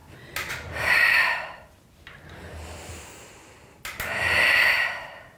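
A woman's heavy, audible breathing while exercising: two long breathy exhales, one about half a second in and one about three and a half to four and a half seconds in, with a fainter inhale between them.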